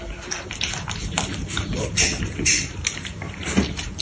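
Puppies eating dry food from a bowl: faint, irregular crunching and clicking, several small clicks a second.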